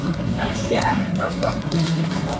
neoscenes: tap dancers on Courthouse Square
AZ, USA